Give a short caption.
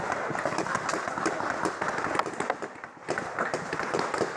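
Paintball markers firing across the field in rapid, overlapping strings of shots.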